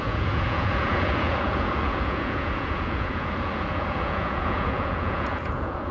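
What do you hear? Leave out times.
Boeing 737 MAX 8 jet engines on landing: a steady whine on the approach that slides down in pitch around touchdown.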